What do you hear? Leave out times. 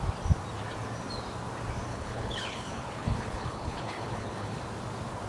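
Open-air site ambience: a steady low hum with a few short, high, falling bird chirps scattered through it, and a few soft thumps.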